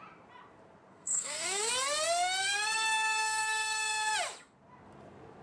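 RCX RS1407 3400KV brushless FPV racing motor spinning a Gemfan 5030 two-blade propeller on a thrust stand, on 3S at around 26,000 rpm. It spins up about a second in with a whine rising in pitch, holds a steady high whine for about a second and a half, then drops and stops suddenly.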